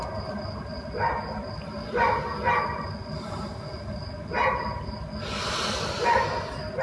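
About six faint, short bark-like animal calls, scattered irregularly, over a faint steady high whine; the echo of the last sung phrase dies away at the start.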